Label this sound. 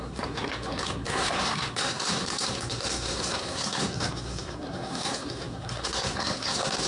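plastic bag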